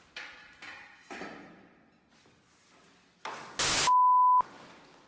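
Hollow metal table frame clanking twice as it is handled, each knock ringing briefly. About three seconds in comes a burst of loud static hiss, then a half-second steady test-tone beep that cuts off abruptly.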